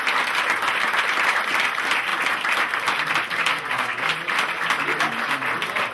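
A small crowd applauding, many hands clapping steadily, with voices coming up underneath from about halfway.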